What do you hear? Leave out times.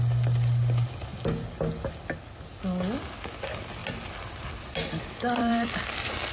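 Beaten eggs frying and sizzling in an All-Clad skillet over spinach and dried shrimp, stirred with a wooden spatula that now and then clicks and scrapes against the pan.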